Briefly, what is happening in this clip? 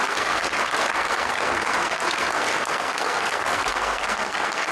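Audience applauding.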